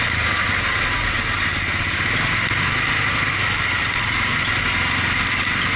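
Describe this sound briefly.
Quad bike (ATV) engine running steadily at cruising speed while riding on a snowy road, with a few brief clicks and knocks from the machine.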